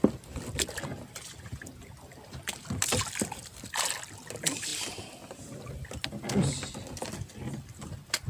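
Water washing against the hull of a small fishing boat in irregular swells, with scattered knocks and clicks.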